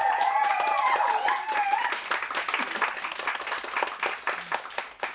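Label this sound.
audience applause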